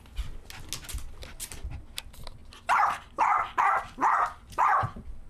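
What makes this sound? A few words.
dog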